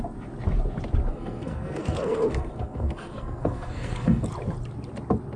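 Water lapping against the hull of a bass boat, with scattered short clicks and knocks from gear aboard.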